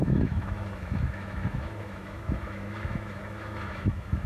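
Toyota Land Cruiser FZJ80's inline-six engine running steadily under load as it climbs a loose rocky grade. Gusts of wind buffet the microphone at the start and again near the end.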